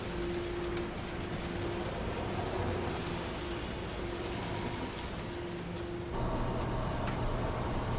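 A steady mechanical drone of ambient background noise with a faint wavering tone. About six and a half seconds in it cuts sharply to a louder, steady low hum.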